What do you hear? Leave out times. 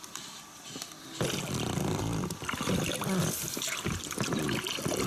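Rowing an inflatable boat on a river.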